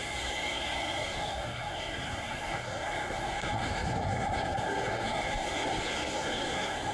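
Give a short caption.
Muffled underwater noise picked up through an action camera's waterproof housing during a scuba dive.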